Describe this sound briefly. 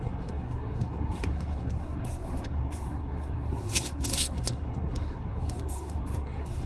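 Plastic bottle label being pulled and crinkled in short, scattered bursts of crackling, over a steady low rumble of a car cabin.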